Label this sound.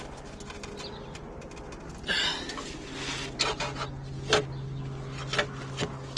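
impact wrench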